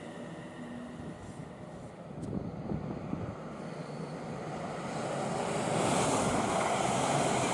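Siemens Class 350 Desiro electric multiple unit approaching and passing at speed: a rush of wheel and air noise that builds from about halfway through, is loudest as the train goes by, and falls away right at the end.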